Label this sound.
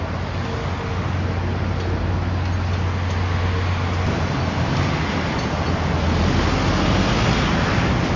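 traffic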